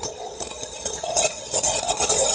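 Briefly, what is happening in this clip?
Metal spatula stirring and scraping cabbage, potato and peas frying in a kadai, opening with one sharp metal clink against the pan.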